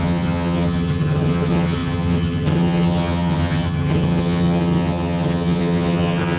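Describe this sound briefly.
2017 Honda Grom's single-cylinder 125 cc four-stroke engine running through an Arrow X-Kone exhaust, revving up and down as the bike rides a muddy trail.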